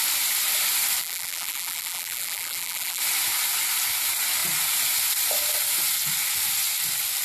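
Wet ground onion-and-coconut masala paste sizzling steadily in hot oil in a nonstick kadhai, with a spatula scraping it out of a mixer jar and stirring it in.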